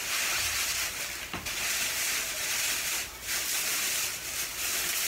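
Groceries being unpacked and handled: faint, irregular rustling of packaging in several short swells, with a few light knocks.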